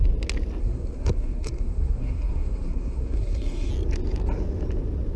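Steady low rumble of wind on the microphone, with a few sharp clicks and a short rustle from handling the fish, line and rod as a crappie is unhooked.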